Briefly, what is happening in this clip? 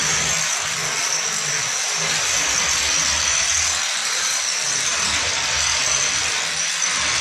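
A long run of LEGO-brick dominoes, each a stack of five 1x3 bricks, toppling one into the next on a tabletop: a rapid, unbroken clatter of plastic clicking over low thumps.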